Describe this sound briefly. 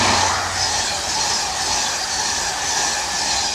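Three express passenger trains passing at speed, one after another. Each pass is a rush of wheel and rail noise that swells and fades.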